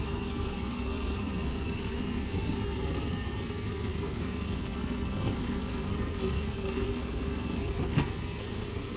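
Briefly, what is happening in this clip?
Diesel engine of a JCB 3DX backhoe loader running steadily while the backhoe digs.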